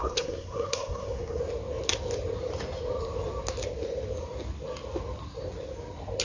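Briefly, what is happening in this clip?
Close-up eating sounds: chewing and biting raw winged beans and fresh vegetables with grilled pork, with several sharp crunches at irregular intervals over a faint steady hum.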